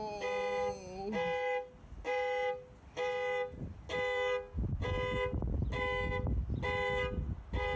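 A Toyota car's two-tone horn honking over and over in short, even blasts, a little faster than one a second: the panic alarm set off from the key fob. A low rumble runs under the second half, and the honking cuts off suddenly near the end.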